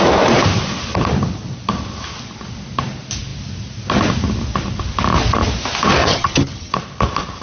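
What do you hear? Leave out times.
Fabric rustling from bedding and clothing as a person gets out of bed and pulls on a hooded top, in irregular bursts with small scrapes and knocks.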